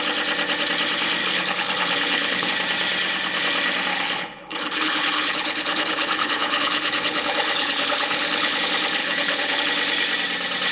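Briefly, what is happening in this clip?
A Record Power wood lathe spinning a very large wooden blank while a gouge cuts across its face: a continuous hissing cut over the running lathe, broken by a few short dips.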